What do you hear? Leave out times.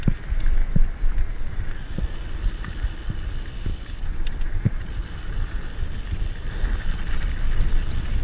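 Mountain bike riding fast down a dirt trail: a steady low rumble of wind on the camera microphone and tyres rolling over dirt, with scattered knocks and rattles from the bike over bumps.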